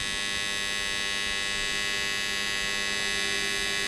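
Steady electrical hum of an AC TIG welding arc on aluminum, heard faintly and evenly with no change.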